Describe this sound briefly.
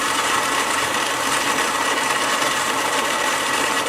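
Electric countertop blender running steadily, pureeing green leaves with water into a thick paste.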